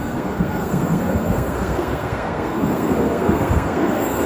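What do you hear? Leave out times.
Tangara electric train approaching an underground platform through the tunnel, its rumble growing steadily louder.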